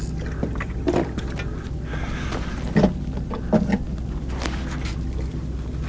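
Footsteps and scattered knocks and clunks on a fibreglass skiff's deck as gear is handled, over a steady low rumble.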